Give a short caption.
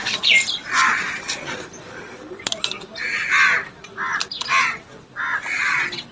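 Birds calling over and over in short calls, together with sharp snips of scissors cutting okra stalks.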